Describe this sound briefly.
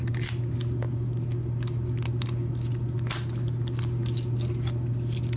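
A bunch of keys on a ring jangling and clicking against a steel padlock as it is handled, in many short, irregular clicks over a steady low hum.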